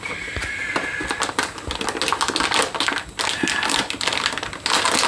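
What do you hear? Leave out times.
Metallized anti-static bag crinkling as hands work a graphics card out of its foam packing.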